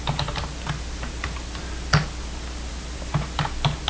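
Computer keyboard typing: a short run of quick keystrokes, a single key press about two seconds in, then another short run near the end.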